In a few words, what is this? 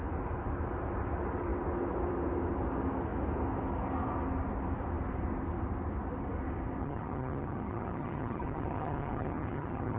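cricket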